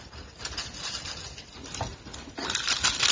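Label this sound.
plastic bag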